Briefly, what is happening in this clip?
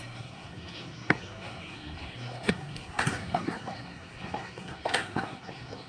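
A few scattered sharp clicks and light taps of a Sanex 10-inch desk fan's front grille being fitted onto its rear guard and handled.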